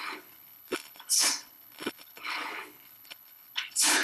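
A man breathing hard during kettlebell front squats, in rhythm with the reps. There is one sharp, forceful exhale about one and a half seconds in, with softer, longer breaths at the start and just before three seconds.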